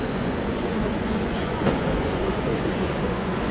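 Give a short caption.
Steady rumbling ambience of an indoor ice rink, with a few faint clicks.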